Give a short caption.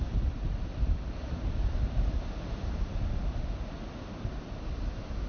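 Ocean surf washing in steadily.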